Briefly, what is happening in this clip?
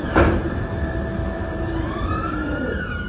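Electric drives of a P&H 4800XPC electric rope shovel whining, several tones gliding up and down in pitch as the dipper moves.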